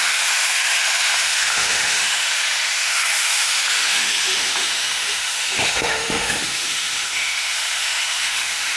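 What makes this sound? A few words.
frying food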